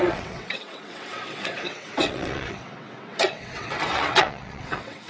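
Removable aluminium RV entry steps being handled and fitted on their mount: scraping and rubbing, with a few sharp metal knocks and clunks in the second half.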